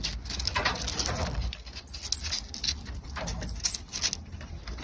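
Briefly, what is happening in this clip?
Dark-eyed juncos feeding on sunflower seeds on a wooden platform feeder: many scattered light taps and seed rattles from pecking and hopping.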